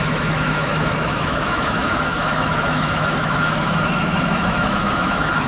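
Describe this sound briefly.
Dazzini PD1500 diamond wire saw running steadily as its wire cuts through a block of Carrara white marble, a constant machine hum with a high steady whine.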